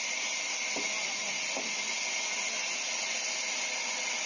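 Sawmill band saw running and cutting through a log: a loud, steady, high hiss with faint humming tones beneath it.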